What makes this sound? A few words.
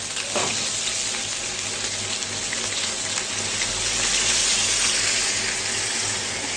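frying pan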